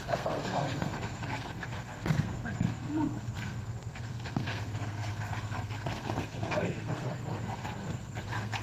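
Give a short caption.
A volleyball smacked by players' hands.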